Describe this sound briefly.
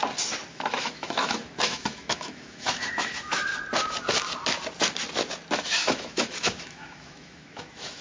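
Crinkling and rustling of a woven plastic sack of soil being handled, an irregular crackle of many small clicks.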